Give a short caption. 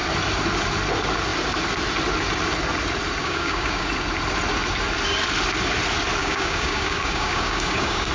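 Steady engine and machinery noise from a construction site, with a couple of short sharp knocks.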